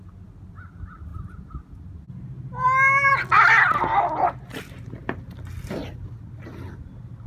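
Two cats fighting: a faint drawn-out cry about a second in, then a loud yowl about three seconds in that breaks straight into a second-long burst of hissing and spitting as they clash, followed by a few short sharp hisses.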